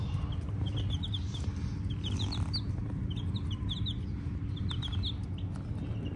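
Several four-day-old chicks peeping: short high chirps in quick runs of two to four, repeated throughout, over a low steady rumble.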